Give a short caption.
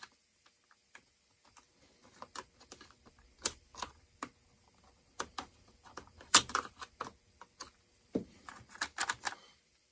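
Irregular small clicks and clinks of hand tools and parts as a Farmertec MS660 chainsaw is taken apart at the carburetor.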